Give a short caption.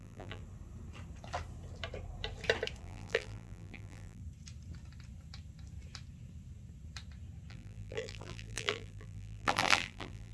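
Scattered light clicks and taps from hand work on a TV's LED backlight strips and plastic reflector sheet, over a faint steady low hum.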